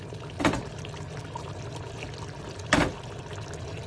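Curry simmering in a steel pot, a steady bubbling hiss, with two sharp metallic knocks about two seconds apart, from metal tongs striking the pot.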